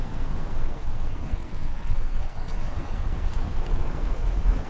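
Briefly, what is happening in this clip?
Steady wind rumble buffeting the camera microphone during a bicycle ride.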